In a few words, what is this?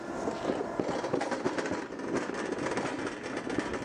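surface grinder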